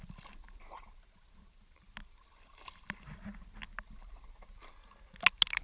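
Seawater sloshing and gurgling against an action camera's waterproof housing at the surface, over a steady low rumble with scattered small clicks. About five seconds in, a loud burst of splashing and crackling bubbles as the camera goes under.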